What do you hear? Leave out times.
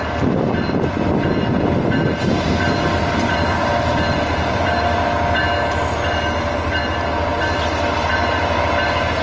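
Two EMD F40PH diesel-electric locomotives pulling a passenger train slowly toward the listener: a steady diesel rumble with a steady whine that gets gradually louder as they approach.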